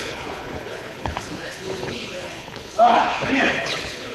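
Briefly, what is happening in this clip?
Indistinct voices talking in a large gym hall, mixed with scattered footsteps and light knocks.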